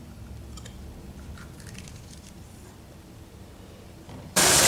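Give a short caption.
A small kitchen knife scraping and trimming morel mushrooms, faint scattered scrapes and clicks.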